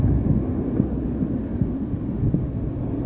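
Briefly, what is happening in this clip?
Low, steady drone of a distant C-130's turboprops, mixed with wind buffeting the microphone.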